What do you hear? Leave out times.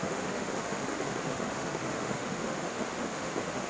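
Heavy tropical rain falling steadily on leaves, a tiled roof and an umbrella overhead: an even, continuous hiss.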